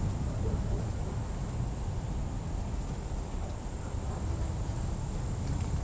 Ojaveere, Neeruti, Valga maakond, Eesti - Ambience @ Maajaam after the Wild Bits festival
Recorded inside a tent near Maajaam. Insects, birds, distant car sounds and airplanes. The voice is from Timo Toots's installation "Flight Announcer". Tascam DR-100mkIII with built in unidirectional microphones.